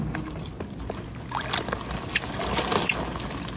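Two short, very high-pitched animal squeals, each rising and then falling in pitch, one right after the other about halfway through.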